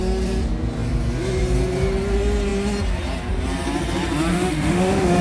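Several Simson 60cc two-stroke single-cylinder motocross mopeds racing, their engines revving hard with overlapping tones that rise and fall as the riders work the throttle and shift.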